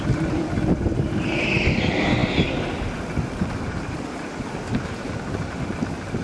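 Sped-up city traffic and road noise from a tricycle ride: a steady rumble with wind buffeting the microphone and small knocks, and a brief hissing noise from about one to two seconds in.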